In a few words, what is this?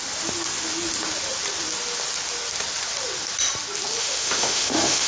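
frying onions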